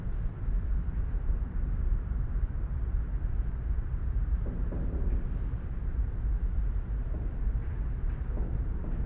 Punto Franco Nord, house, Trieste, Italy - metal doors
wind touching metal doors ... on the ground floor of abandoned house number 25 in old harbor of Trieste, seagulls and train from afar